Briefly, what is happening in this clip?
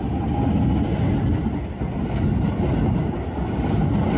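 Keisei Line electric commuter train running through a level crossing: wheels on rail, with the rumble swelling and easing in a steady rhythm as each bogie passes.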